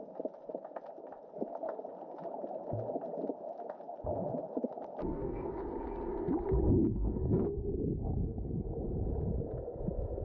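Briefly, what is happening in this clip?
Underwater sound picked up by a camera below the surface during a free dive: a muffled, steady rush with many faint clicks throughout.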